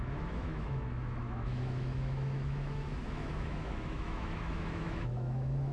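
Car engine heard from inside the cabin, accelerating through the gears: its pitch climbs, drops at a gear change about a second in, climbs steadily, then drops at another change near the end and rises again, over steady road noise.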